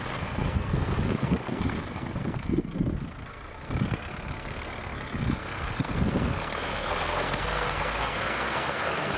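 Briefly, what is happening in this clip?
Opel Campo pickup's 76 hp turbo-diesel engine revving up and easing off repeatedly as the truck drives through mud.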